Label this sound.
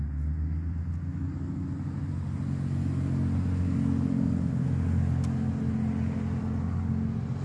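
engine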